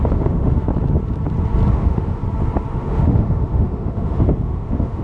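Gusty wind buffeting the microphone, over a steady hum of several held tones from the moored cruise ship MS Artania's machinery.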